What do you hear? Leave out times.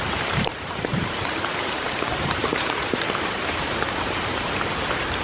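Steady rain falling, with frequent sharp, irregular taps of drops landing close to the microphone.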